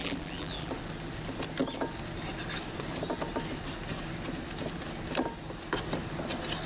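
Metal hive tool prying and scraping at the wooden cover board of a package of honey bees, with a few sharp clicks as it bites into the wood, over a steady low hum.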